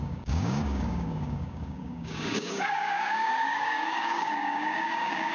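A car engine revving, its pitch rising and falling, then the tyres squealing in one long steady screech for about three seconds that cuts off suddenly.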